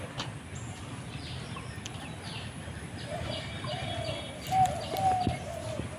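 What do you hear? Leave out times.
A dove cooing in repeated low phrases.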